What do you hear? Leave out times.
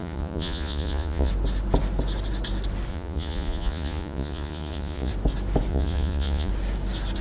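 Felt-tip marker writing on paper: irregular short scratching strokes as words are handwritten, with a few small taps, over a low steady hum.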